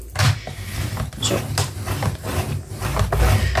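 Paper trimmer's scoring blade carriage pushed along its rail over kraft cardstock, scoring a fold line down the middle: a sharp click about half a second in, then a steady rubbing scrape as the carriage travels.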